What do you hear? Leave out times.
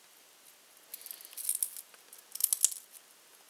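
Scattered sharp clicks, scrapes and brief crackles of a metal-tipped prying tool working under the edge of a Nexus 7's cracked touchscreen glass, prying it off its adhesive.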